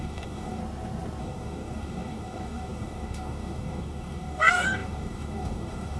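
A cat gives one short meow about four and a half seconds in, rising slightly in pitch.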